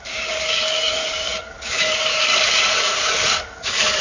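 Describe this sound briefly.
Lathe tool cutting into a spinning wooden blank on a wood lathe.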